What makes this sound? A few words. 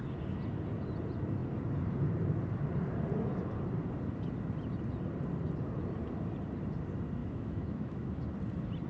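engine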